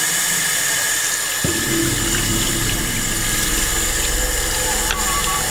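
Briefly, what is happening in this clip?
Tap water running steadily into a bathroom sink and splashing over hands scrubbing an object under the stream.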